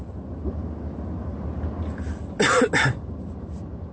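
A person coughs once, briefly and loudly, about two and a half seconds in, over a steady low hum.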